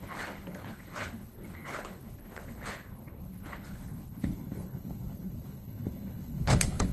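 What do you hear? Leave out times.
A series of soft knocks and handling noises.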